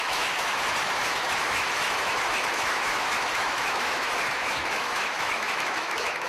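Audience applauding, a loud, steady wash of clapping that starts abruptly and begins to ease off near the end.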